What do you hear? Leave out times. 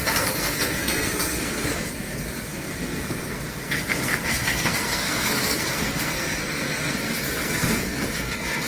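Tank cars of a freight train rolling past: a steady rumble of steel wheels running on the rails.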